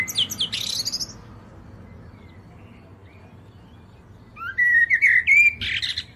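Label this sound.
bird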